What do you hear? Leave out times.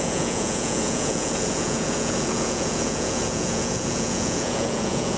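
Borehole drilling rig running steadily while its drill rods are being pulled out of the hole.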